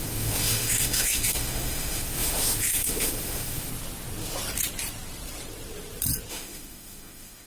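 Scissors snipping through wool yarn, trimming a pompom: a handful of quiet, sharp snips a second or two apart.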